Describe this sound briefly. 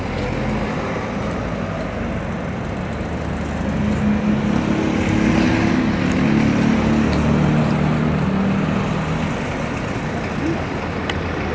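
Street traffic.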